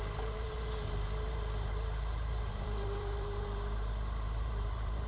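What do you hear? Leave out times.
Snow groomer's diesel engine running hard, its pitch rising and falling again and again as the machine pushes and shapes snow, over a steady low rumble.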